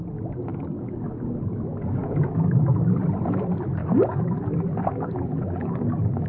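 Bubbling, gurgling water, a steady churning mass of small pops and clicks, with one short rising squeal about four seconds in.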